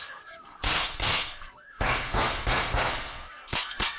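A gunfight's shots: about nine sharp gunshots in three quick clusters, two about a second in, four between two and three seconds in, and three in fast succession near the end.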